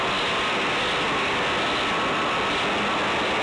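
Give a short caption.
Steady loud rushing noise with faint whining tones that drift slightly in pitch: wind and the motor and propeller of a Freely model airplane in flight, heard through a camera riding on the plane.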